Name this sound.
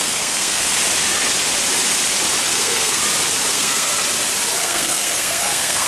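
falling water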